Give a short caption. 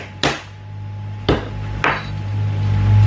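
Cleaver blade smacking garlic cloves on a wooden chopping board to crush them: about twenty sharp knocks at an uneven pace.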